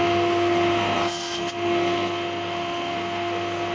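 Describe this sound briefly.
Table saw running with a steady hum.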